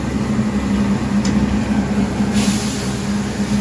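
Steady low electric fan-motor hum, with a short sizzling hiss from masala gravy frying in an iron kadhai about two and a half seconds in.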